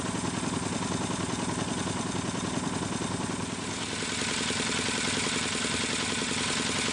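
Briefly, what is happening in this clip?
Albin O-21 two-cylinder inboard marine engine running steadily at cruising speed.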